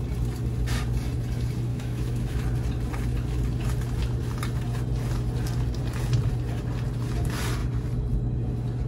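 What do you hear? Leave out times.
Dried laver sheet rustling and crinkling under the hands as it is rolled up around cooked glass noodles, in soft scattered strokes, over a steady low hum.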